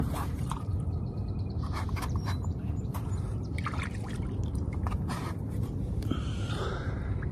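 Water trickling and dripping against the side of a stand-up paddle board, with many small scattered clicks and light knocks over a steady low rumble.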